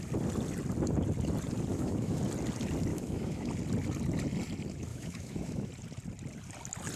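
Wind buffeting the microphone in a loud, uneven low rumble, easing off briefly before the end, over the wash of shallow river water as a gutted fish is rinsed by hand.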